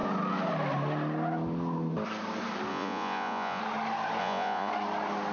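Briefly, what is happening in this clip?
Cars drifting through corners: engines revving up and falling off, with tyres squealing.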